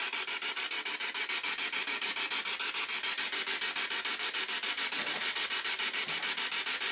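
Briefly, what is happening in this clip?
Spirit box (a scanning radio) hissing static as it sweeps through stations, chopped into rapid, even pulses.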